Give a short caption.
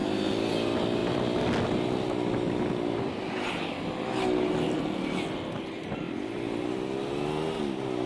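Motorcycle engine running while riding.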